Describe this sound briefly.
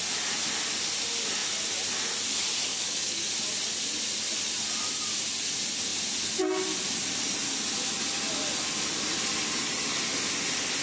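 Steady hiss of steam escaping from NSW 4-6-2 steam locomotive 3801 standing at the platform. A single sharp knock sounds late on.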